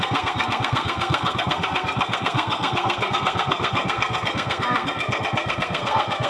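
Outrigger fishing boat's small engine running steadily with a fast, even chugging beat.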